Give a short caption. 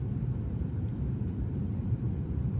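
Steady low rumble of an Airbus A380's cabin in cruise, heard from an economy seat, with a few faint ticks.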